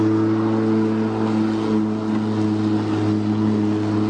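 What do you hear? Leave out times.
Makita DLM382 cordless lawnmower running while being pushed through grass: a steady motor and blade hum with an even rush of grass being cut.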